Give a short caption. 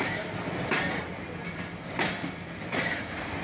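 Coach wheels of a diesel-hauled passenger train clacking over rail joints with a steady rumble as the train rolls into a station.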